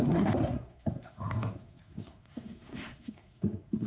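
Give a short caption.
Corgi making a series of short vocal sounds during rough play.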